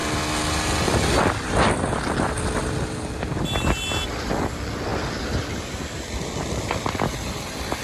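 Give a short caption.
A KTM RC sport motorcycle's single-cylinder engine running while riding, with wind rushing over the microphone.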